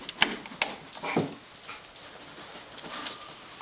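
A bed bug detection dog sniffing in short, irregular bursts as it searches, with a few sharp knocks among them.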